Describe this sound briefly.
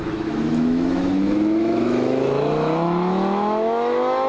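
V10 supercars (a Lamborghini Gallardo and an Audi R8) accelerating hard away, one after the other.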